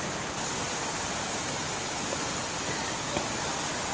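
Steady outdoor background hiss with no clear source standing out, and one faint click about three and a half seconds in.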